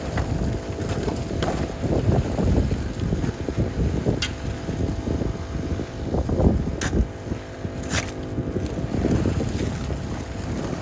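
Small Honda water pump engine running steadily while steel shovels scrape and crunch into river gravel and dump it into a highbanker sluice, with a few sharp clinks of shovel on stone.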